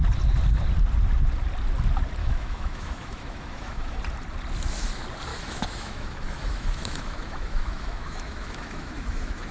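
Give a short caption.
Wind buffeting the microphone in uneven gusts, a low rumble that swells and fades, over faint water lapping at a stony bank.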